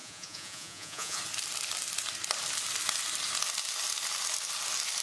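Thin raw slices of elephant foot yam going into hot oil in a clay pot, sizzling from about a second in with a dense crackling hiss.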